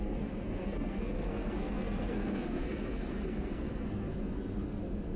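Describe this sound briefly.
Steady engine hum and road noise of a vehicle being driven.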